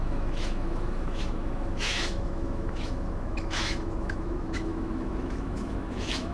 recorded on night ferry travemuende - trelleborg, july 19 to 20, 2008.